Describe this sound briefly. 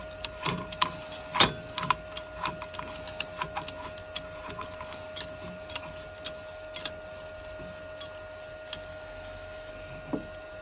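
Metal parts clinking and rattling as a piston is handled on and off a mounting fixture in a lathe's four-jaw chuck.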